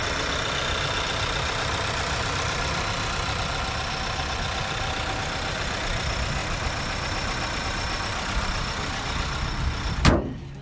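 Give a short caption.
Seat Arona's 1.5 TSI turbocharged four-cylinder petrol engine running steadily, heard from inside the cabin together with road noise while driving.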